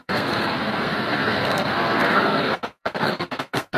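Steady, noisy background din of a crowded shrine hall with no clear tone in it, likely worshippers murmuring in a large echoing space. The sound cuts out abruptly to silence just after the start and again about three seconds in, typical of a phone livestream's audio dropping out.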